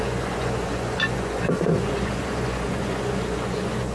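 A spoon knocking and scraping against a stainless steel pot a few times while rice is served from it, over a steady low hum.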